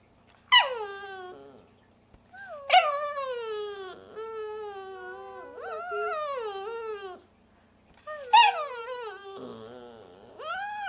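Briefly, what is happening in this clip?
A Bugg (Boston terrier–pug mix) dog making about a dozen vocal calls in a row, each starting high and sliding down in pitch.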